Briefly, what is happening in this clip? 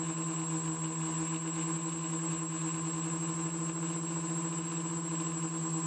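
Quadcopter's electric motors and propellers running steadily in flight, heard from a camera taped to its frame: a steady multi-toned buzz that holds the same pitch, with a thin high whine above it.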